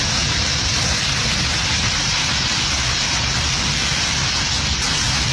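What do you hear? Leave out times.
Storm wind and driving rain, a loud, steady roar with a deep low rumble underneath.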